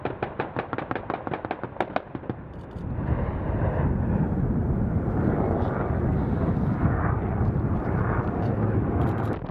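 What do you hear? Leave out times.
Repeated bursts of rapid automatic gunfire over the steady noise of an AH-1Z Viper attack helicopter.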